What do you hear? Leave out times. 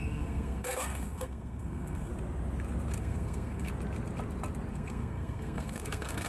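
Foil ration pouch crinkling and rustling as it is handled and pushed down into a steel canteen cup.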